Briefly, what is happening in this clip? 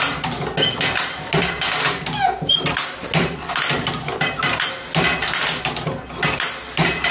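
Lever-operated band saw blade setting machine (AST-RWN) at work, its mechanism giving a fast, continuous series of metallic clicks and clanks as the handle is stroked and the blade is set two teeth at a time and indexed along.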